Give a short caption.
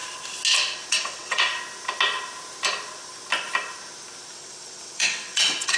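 Torque wrench clicking sharply on the clutch pressure plate bolts as they are tightened to 40 foot-pounds, each click with a short metallic ring. There are about a dozen clicks, spaced irregularly.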